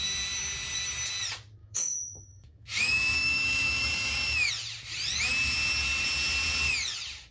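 Cordless drill/driver backing screws out of a ceiling fan's motor hub. The motor whines in several runs: a half to about one and a half seconds in, a very short blip, then two longer runs that each rise in pitch as the drill spins up and fall away as it stops.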